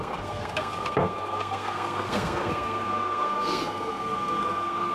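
Small electric cement mixer running, a steady motor and gear whine over a low hum, with a single knock about a second in.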